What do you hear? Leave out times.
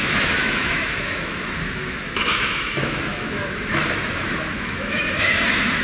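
Ice hockey play in a rink: skate blades scraping the ice and sticks and puck knocking, with several thuds.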